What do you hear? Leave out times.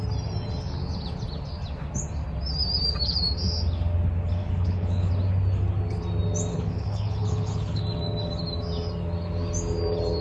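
Small birds chirping and calling again and again over a steady low background rumble.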